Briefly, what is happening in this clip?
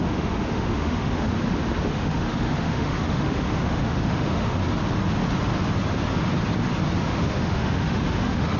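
Steady, loud rush of water from a mountain valley stream running in heavy rain.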